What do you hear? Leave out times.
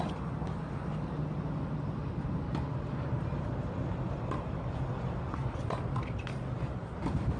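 Tennis balls being struck on hard Plexicushion courts: sharp single pocks at irregular intervals.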